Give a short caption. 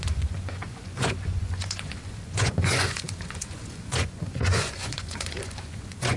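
Hands squishing, folding and poking a thick slime mixed with a lot of clay, giving irregular sticky clicks and pops, about eight sharp ones.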